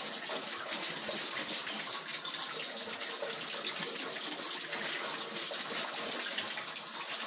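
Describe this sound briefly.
Tap water running into a bathtub in a steady rush, broken by many short splashes as a dog's feet and muzzle move in the shallow water by the drain.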